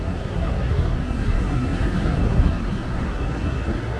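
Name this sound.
traffic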